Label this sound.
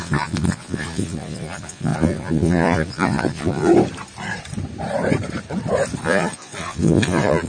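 dog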